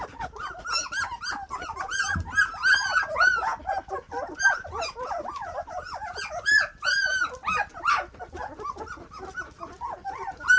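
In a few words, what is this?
puppies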